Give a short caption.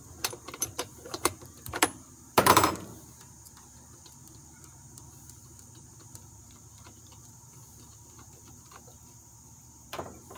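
Metal hand tool clicking and tapping on a two-stroke leaf blower's engine as it is readied for a compression test.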